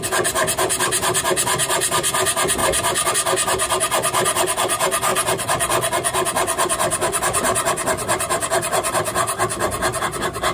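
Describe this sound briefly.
A carbide scraper cuts the cast-iron toolpost seat of a lathe topslide in rapid, continuous strokes, each with a ringing metallic tone.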